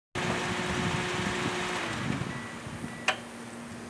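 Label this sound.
keys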